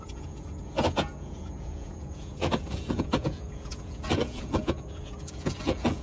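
Aluminium soda cans set down one after another on a glass refrigerator shelf. Each makes a short, sharp clink as it meets the glass and knocks against the cans beside it, about one every second, some doubled.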